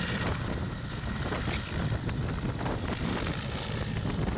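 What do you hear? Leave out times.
Mi-8 transport helicopter lifting off and flying away.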